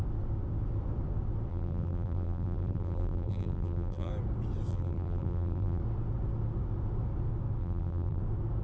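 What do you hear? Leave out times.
Steady low rumble of tyre and engine noise inside a vehicle cruising at highway speed on the interstate.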